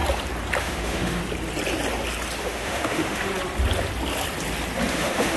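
Sea water lapping and splashing around a kayak, with wind buffeting the microphone in low rumbling gusts at the start and again about three and a half seconds in.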